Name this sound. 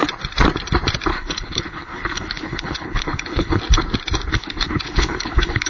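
running dog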